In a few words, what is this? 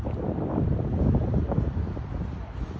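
wind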